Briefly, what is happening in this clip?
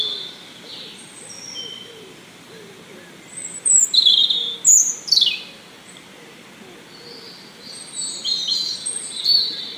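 Wild songbirds singing and chirping.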